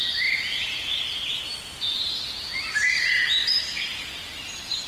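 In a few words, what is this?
bird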